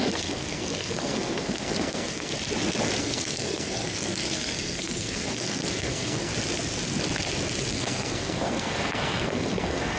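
Hot melted raclette cheese sizzling in a small skillet as it is poured onto a potato: a steady crackling hiss with scattered small ticks.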